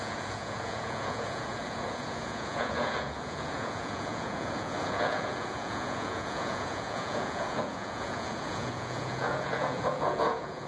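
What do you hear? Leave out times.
Diesel engine of a long-reach demolition excavator running and revving.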